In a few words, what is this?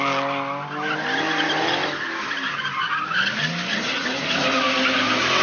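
car engine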